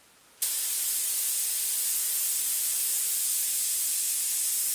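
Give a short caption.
Airbrush spraying.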